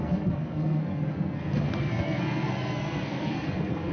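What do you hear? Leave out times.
Cummins ISL9 diesel engine of a NABI 40-SFW transit bus running, heard inside the cabin at the rear, with its pitch rising and falling in places as the bus drives. There are a couple of short knocks.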